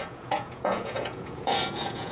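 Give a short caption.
A plastic fitting being screwed into a pet water fountain's stainless steel tray by hand: scattered light ticks of plastic handling.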